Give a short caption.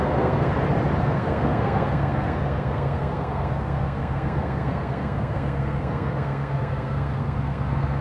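Steady engine roar with a low hum underneath.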